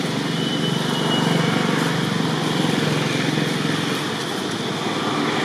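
Steady low hum of a distant engine over an even background hiss, a little stronger in the middle.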